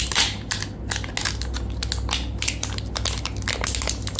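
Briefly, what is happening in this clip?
Plastic wrapper of a pack of mini watercolour marker pens crinkling as it is handled and opened by hand. The crackling comes in several bursts with short pauses between.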